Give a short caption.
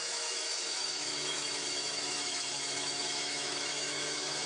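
Gas-powered handheld concrete cut-off saw running steadily as it cuts into a plaster and concrete wall.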